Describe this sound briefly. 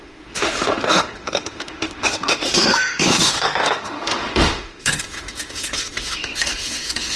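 A whisk beating the vinegar, mustard and anchovy base of a vinaigrette in a bowl: rapid, irregular clicking and scraping against the bowl.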